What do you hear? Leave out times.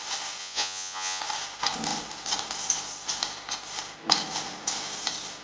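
A flat wooden spatula stirring and scraping dry-roasted whole spices (cloves, cardamom pods, star anise, cinnamon) around a stainless steel pan, the spices clicking and rattling against the metal in quick, irregular taps.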